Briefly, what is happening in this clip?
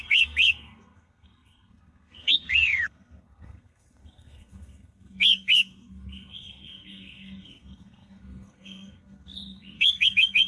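Red-whiskered bulbul calling in short, quick bursts of chattering notes with downward-sweeping whistles, about eight phrases with pauses between them. It is presented as a female in breeding condition calling for a male.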